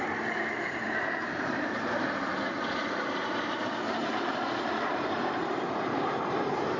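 Jet noise from a formation of Dassault/Dornier Alpha Jets, each with twin Larzac turbofans, flying past in display. It is a steady rushing sound, with a whine that falls in pitch over the first couple of seconds as the jets pass.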